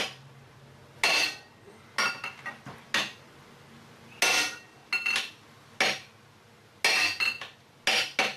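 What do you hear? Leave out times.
Hammer striking a steel punch held against a jackshaft bearing's inner race under a tensioned puller.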